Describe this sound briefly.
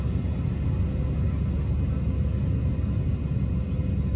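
Jet airliner cabin noise heard from a window seat over the wing while the plane climbs after takeoff: a steady deep engine and airflow rumble.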